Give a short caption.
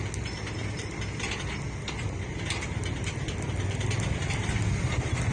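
Rotisserie spit turning a whole fish over charcoal: a steady low mechanical hum with scattered sharp clicks and ticks.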